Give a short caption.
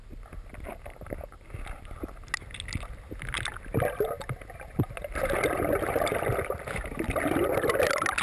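Water rushing and bubbling around an underwater action camera on a freediving spearfisherman, uneven with no steady tone.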